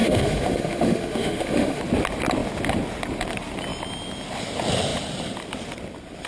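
A paraglider pilot and his harness sliding and rustling through dry grass and straw stubble on landing, with two sharp cracks about two seconds in. The rustling dies down as he comes to rest.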